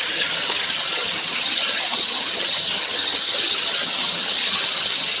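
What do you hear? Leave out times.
Mountain stream ambience: a steady high hiss with water trickling over stones.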